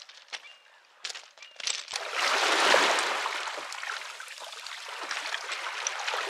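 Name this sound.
water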